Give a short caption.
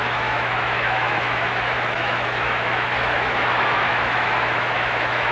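Boxing arena crowd noise.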